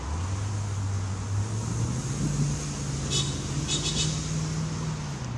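Road traffic passing on the street, with a truck's engine rising in pitch as it accelerates about half a second in, holding steady, then easing off near the end.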